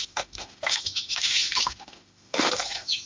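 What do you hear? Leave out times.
Dry sticks and twigs rustling, scraping and snapping as they are handled and stacked on a stone hearth to lay a fire.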